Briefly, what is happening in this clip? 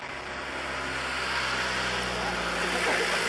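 Bulleid Battle of Britain class light Pacific steam locomotive working a train along the harbour branch at a distance.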